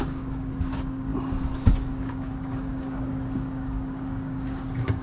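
A steady low mechanical hum with one constant tone, and a few light knocks: one near the start, one about two seconds in and one near the end.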